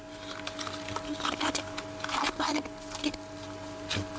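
Handling of the fitness band's cardboard box and paper inserts as its contents are taken out: a few short rustles and soft knocks, over a faint steady hum.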